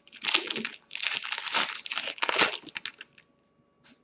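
Wrapper of a baseball card pack crinkling as it is torn open by hand, a rapid run of rustles for about three seconds that stops abruptly, followed by a couple of faint rustles.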